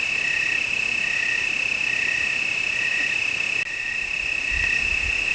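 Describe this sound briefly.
Crickets singing together.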